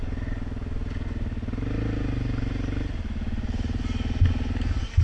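Off-road vehicle engine running on a dirt trail, revving up about one and a half seconds in and then easing off. Two low thumps come near the end.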